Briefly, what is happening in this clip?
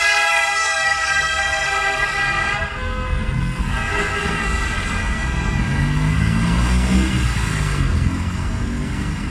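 Classic cars driving past.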